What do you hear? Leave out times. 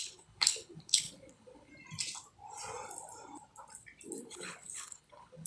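Close-miked chewing and lip smacking on mouthfuls of rice and egg curry: sharp, wet mouth clicks coming irregularly in quick runs, with short pauses between them.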